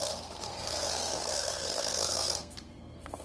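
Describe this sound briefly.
Micro-scale RC car's N10 dual-shaft motor and tiny gear train whining as the car drives.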